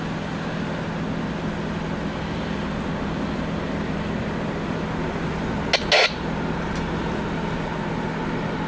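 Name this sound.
freight train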